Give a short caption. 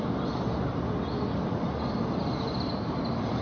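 Steady, distant low rumble of a freight train, an EF66 electric locomotive and container wagons, rolling slowly through the yard, with faint bird chirps scattered throughout.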